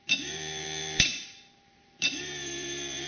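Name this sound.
electric motor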